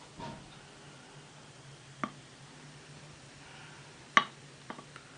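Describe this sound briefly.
A few light clinks and taps of a glass and beer bottle being handled, spread out with quiet between them.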